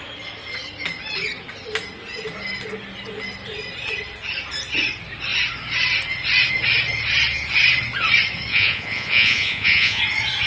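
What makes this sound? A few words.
parakeet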